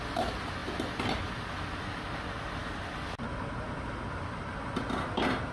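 A glass pot lid clinks against a metal saucepan a few times as it is set on, over a steady hiss. Near the end there is a louder ringing clink of metal or glass cookware.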